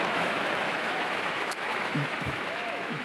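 Large arena audience applauding, a steady sheet of clapping that eases slightly toward the end, with a few voices faintly mixed in.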